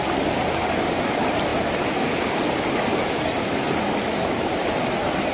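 Floodwater rushing through a street: a steady, even rush of flowing water.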